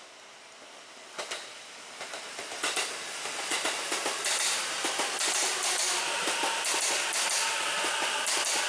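A train rolling along the rails and growing louder over the first few seconds, with a rapid clatter of wheels over rail joints. A thin high squeal joins in over the last few seconds.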